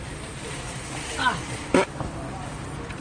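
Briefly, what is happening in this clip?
A passenger climbing out of a parked car through the open door, over a steady low hum.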